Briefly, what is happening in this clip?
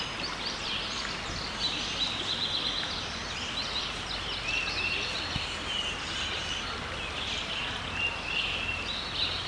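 Creek water running steadily.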